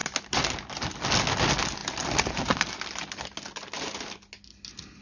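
Plastic parts bag of a scale model kit crinkling and rustling as a sprue is handled in it and pulled out, full of sharp crackles; it dies away about four seconds in.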